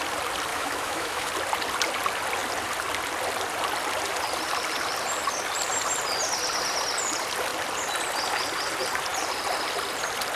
wermelskirchen, kellerstraße: eschbach - the city, the country & me: eschbach creek
the city, the country & me: may 7, 2011
Wermelskirchen, Germany, 7 May 2011, ~13:00